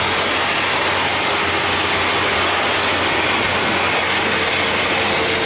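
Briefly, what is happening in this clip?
John Deere 325G compact track loader's diesel engine running steadily while it plows snow, with a steady whine over the engine hum.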